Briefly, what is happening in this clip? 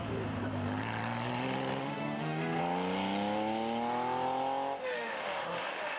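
Porsche 911 RS 3.0 rally car's air-cooled flat-six engine as the car comes past. Its revs fall as it slows.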